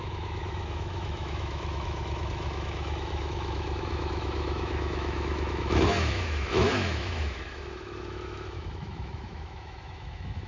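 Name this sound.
motorcycle engine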